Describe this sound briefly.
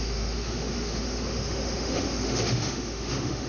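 Heavy dump truck's diesel engine running steadily, with scattered sharp knocks and clanks.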